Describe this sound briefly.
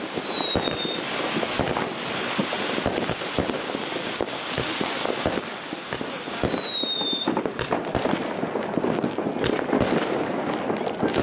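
Fireworks rockets and firecrackers going off.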